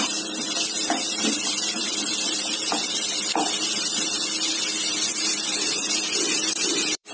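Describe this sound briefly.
Chopped onions sizzling steadily in hot oil in a frying pan as they fry towards golden brown, with scattered light scrapes and taps of a spatula stirring them.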